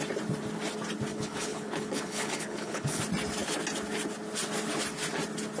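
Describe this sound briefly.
Bedding being handled while making a bed: scattered soft rustles and light thumps as the sheet is tucked in and a comforter is spread, over a faint steady hum.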